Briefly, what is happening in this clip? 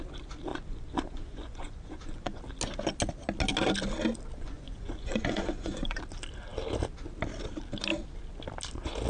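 Close-up eating sounds.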